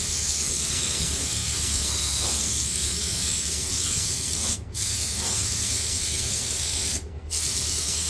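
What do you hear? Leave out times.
Compressed-air spray gun hissing steadily as it sprays rubberised anti-rust underbody coating, with a low steady hum beneath.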